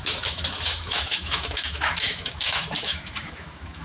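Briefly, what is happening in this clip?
A dog mouthing and carrying a stiff paper mailer.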